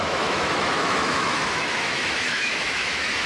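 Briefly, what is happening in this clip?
ICE high-speed train passing on the adjacent track.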